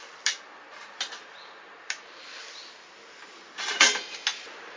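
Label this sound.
kerosene heater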